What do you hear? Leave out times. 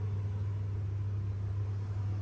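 Steady low hum of a running machine, holding one pitch and level with a fainter higher tone above it.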